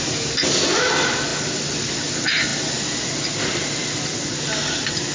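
Metal clicks and a clank as a steel crankshaft locking tool is worked into place against a diesel engine's crank pulley, over a steady background hum. A short rising call sounds just after the first knock, about half a second in.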